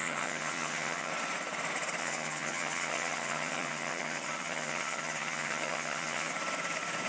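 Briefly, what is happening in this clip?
US Coast Guard MH-60 Jayhawk helicopter running on the ground with its twin turbine engines. The sound is a steady, loud rush of engine and rotor noise with a constant high whine through it.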